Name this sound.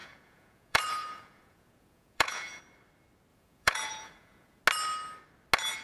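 gunshot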